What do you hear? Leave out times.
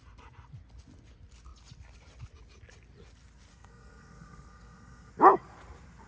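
Dog panting.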